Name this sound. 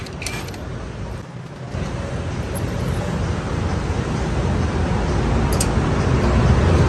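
impact wrench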